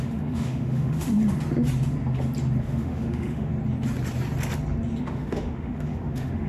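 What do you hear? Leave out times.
Close-miked chewing and mouth sounds of someone eating Mongolian beef and rice, with many small scattered clicks over a steady low hum.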